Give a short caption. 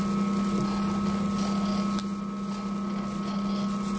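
Motor-driven wooden ghani oil mill running steadily while it crushes copra for cooking oil: a loud, even machine hum with a higher steady whine.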